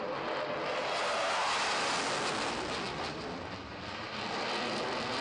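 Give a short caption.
Dassault Rafale fighter jet's two M88 jet engines, loud and continuous as it flies display manoeuvres.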